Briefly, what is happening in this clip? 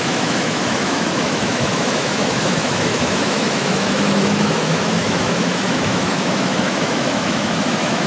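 Brown stormwater rushing down a concrete canal, with a drain outlet gushing into it: a steady, unbroken rush of water.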